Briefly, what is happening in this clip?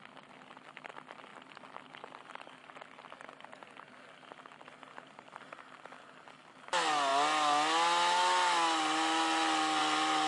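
Gasoline chainsaw cutting through fallen trees.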